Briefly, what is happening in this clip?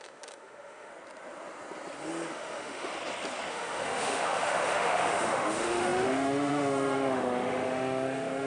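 Rally car engines at full throttle on a snow stage, in three separate passes. First a car accelerating, its revs climbing and dropping again through several gear changes; after a sudden cut a green Volvo 240 sliding sideways past with its engine held steadily at high revs; after another cut a Peugeot rally car revving hard as it pulls away.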